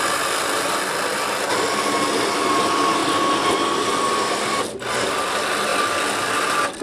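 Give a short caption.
Remote-control 1/6 scale Sherman tank chassis driving: its electric drive motors and gearboxes whine steadily over the running noise of the tracks, breaking off briefly a few times.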